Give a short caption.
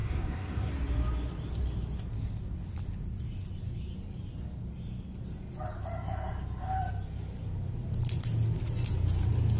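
Clear slime made with liquid detergent being squeezed, stretched and folded by hand, giving sticky squelching and sharp popping clicks as air pockets burst.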